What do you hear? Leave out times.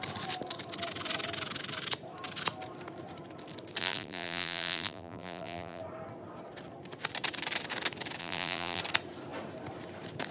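A small nickel connector strip rubbed by hand against P240 sandpaper, in several short spells of scratchy rubbing with a few light clicks between them. This scours off oxidation so that the solder will take.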